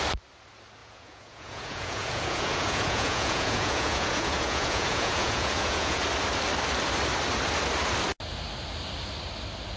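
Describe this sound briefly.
Heavy rain falling steadily as a dense hiss, in several short clips joined by abrupt cuts.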